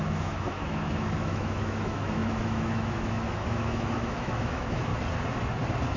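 Intercity coach driving at speed, heard from inside the cabin: a steady low engine hum over road and tyre noise.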